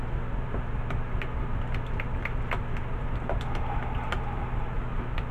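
A spatula stirring thick soap batter in a plastic mixing bowl, giving irregular light clicks and taps against the bowl, over a steady low hum.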